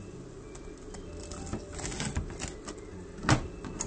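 A knife cutting through a deep-fried croquette's crisp breaded crust on a plate: a series of short crackling crunches and clicks, the sharpest about three and a half seconds in.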